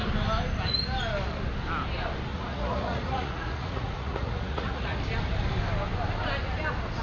Minsheng Rd., Dahu Township - Walking in the market
Walking in the market, Binaural recordings, Sony PCM D100+ Soundman OKM II